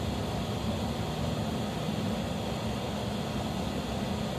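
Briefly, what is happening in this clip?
Steady test noise, typical of pink noise, played through JBL SRX PA loudspeakers to measure the sound system with Smaart. It holds a constant level with no breaks.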